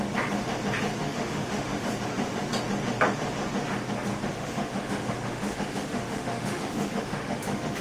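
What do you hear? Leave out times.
A steady mechanical hum with hiss, unchanging throughout, with a few faint clicks scattered through it.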